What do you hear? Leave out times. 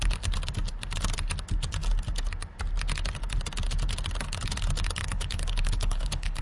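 Continuous fast typing on a low-profile white chiclet computer keyboard: a dense stream of key clicks, broken by a few brief pauses.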